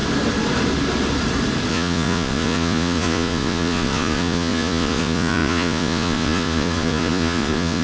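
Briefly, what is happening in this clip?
Factory machinery running with a steady, loud rumble that does not change.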